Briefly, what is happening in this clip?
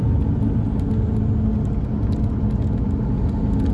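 Inside an MCI D4505 motor coach under way: the Cummins ISX12 diesel's steady drone mixed with road rumble, its engine tones shifting slightly in pitch now and then.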